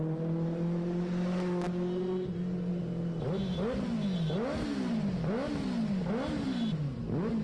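Benelli 600i's four-cylinder engine revved with the bike standing: held at a steady rev that slowly climbs, then from about three seconds in blipped repeatedly, about once a second, each rev shooting up and falling away.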